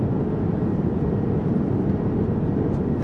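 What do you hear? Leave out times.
Steady cabin noise of a jet airliner in cruise, heard inside the cabin: an even, low rush of engines and airflow.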